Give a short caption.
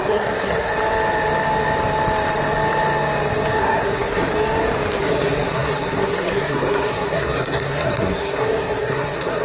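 A vehicle's motor running steadily.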